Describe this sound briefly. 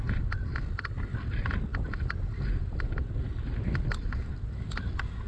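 Wind rushing over the microphone during a bicycle ride, with many small rattling clicks from the bike.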